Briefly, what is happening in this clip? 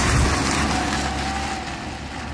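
Car driving along a street and pulling up, with engine and tyre noise.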